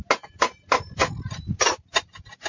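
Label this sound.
wood knocking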